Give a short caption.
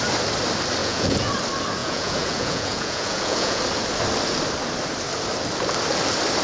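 Steady rush of surf and wind.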